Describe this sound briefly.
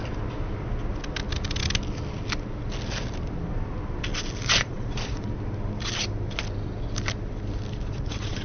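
Onion skins being peeled: soft, irregular papery crackles and short tearing rasps, over faint room tone with a low hum.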